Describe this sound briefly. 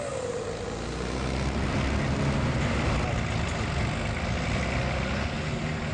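Diesel farm tractor engine running hard under full load as it pulls a weight-transfer sled down the track, with a steady high-revving drone.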